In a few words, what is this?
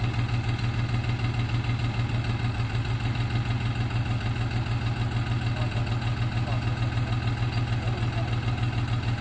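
engine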